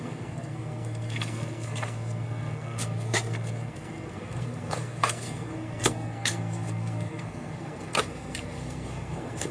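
Scattered light clicks and taps from hands handling pots and plant cuttings, over a low steady hum that swells and eases in stretches.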